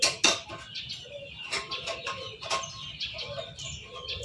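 A few sharp knocks and clicks from the handlebar stem being worked into a balance bike's frame, the loudest two about half a second in, with birds chirping faintly in the background.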